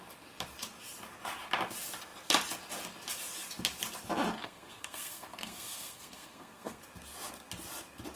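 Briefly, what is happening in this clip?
Paper rustling and crinkling as designer paper is folded over the edges of a cardboard board and pressed down onto double-sided tape.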